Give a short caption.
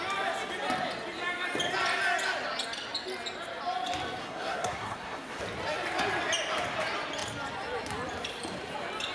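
A basketball bouncing on a hardwood gym floor during play, with short knocks scattered through, over a steady bed of crowd and player voices.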